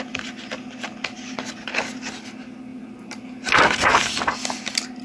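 A large paper page of a hardcover picture book being turned by hand, a loud papery swish about two-thirds of the way in, after faint rustling of fingers on the paper. A low steady hum sits underneath.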